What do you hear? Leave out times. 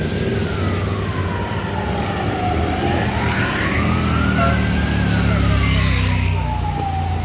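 Ambulance siren wailing.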